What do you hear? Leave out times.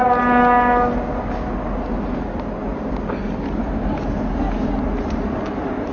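Two long blasts of a horn held at one steady pitch.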